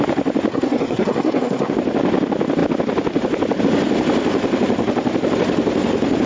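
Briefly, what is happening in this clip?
CH-47F Chinook tandem-rotor helicopter hovering close overhead: steady rotor and turbine noise from its two Lycoming T55 turboshaft engines, with a thin high whine running through it.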